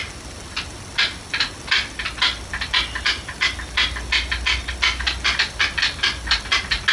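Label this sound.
clicks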